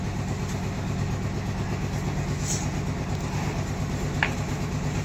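An engine running steadily at idle, a low even drone. A single sharp click comes about four seconds in.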